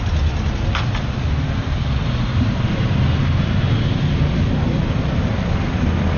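City street traffic: vehicle engines and tyres making a steady low rumble, with a brief sharp high sound about a second in.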